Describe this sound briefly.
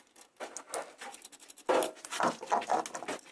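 Steel lug nuts being spun off a pickup's rear wheel by hand, with many short metallic clicks and rattles as they are set down on a concrete floor.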